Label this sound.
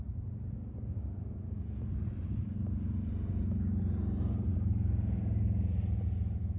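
engine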